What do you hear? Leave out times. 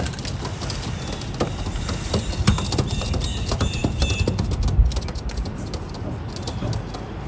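Young racing homing pigeons cooing, with many scattered sharp clicks and taps.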